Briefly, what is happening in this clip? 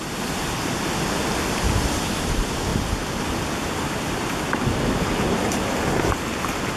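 Steady rushing outdoor noise, with a few faint clicks.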